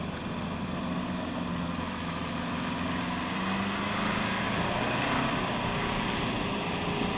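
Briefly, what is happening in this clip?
Nissan Patrol 4x4 engine labouring through a flooded, muddy track, its revs rising and falling.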